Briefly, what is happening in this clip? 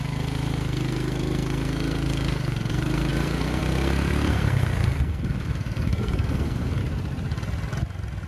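Birds chirp in short scattered bursts over near-quiet surroundings.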